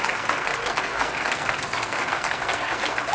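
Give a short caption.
Audience applauding, many hands clapping steadily.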